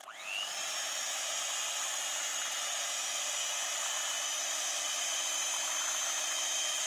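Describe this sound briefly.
Electric hand mixer switching on with a quick rising whine that settles into a steady high-pitched motor run, its beaters whipping a thin milk, cream and mango mixture.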